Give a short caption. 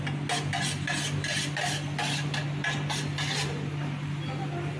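A metal spoon scraping and clinking against a stainless steel food pan while sauce is scooped out for a pizza. About a dozen short, irregular strokes sound over a steady low hum.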